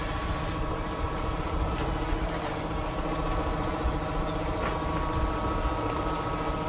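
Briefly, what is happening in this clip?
Fishing boat's engine running steadily: a low rumble with steady hum tones over it.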